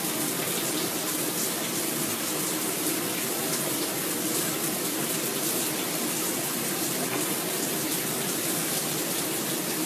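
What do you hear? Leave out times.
Steady, even rushing noise with no breaks or changes, like water running or an air fan.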